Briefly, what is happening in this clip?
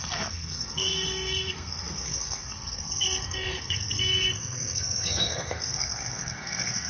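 Insects chirping in a steady, pulsing high trill.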